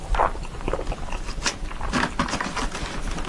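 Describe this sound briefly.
Close-miked mouth sounds of eating spicy cold noodles.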